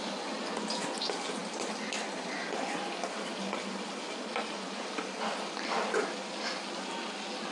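Sweet rice, banana and jaggery appam fritters deep-frying in hot oil in a kadai: a steady sizzle with scattered sharp clicks and pops as a spoon and a slotted ladle are worked in the pan.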